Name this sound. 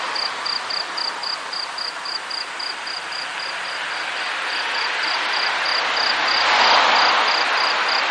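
cricket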